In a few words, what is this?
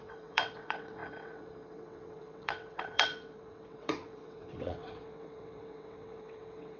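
plate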